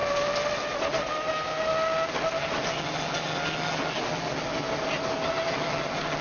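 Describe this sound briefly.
Subaru Impreza 555 rally car's turbocharged flat-four engine, heard from inside the cockpit at speed.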